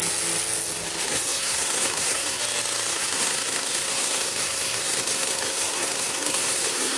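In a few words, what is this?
chainsaw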